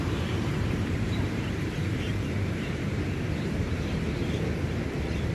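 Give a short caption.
Steady low rumble of road traffic.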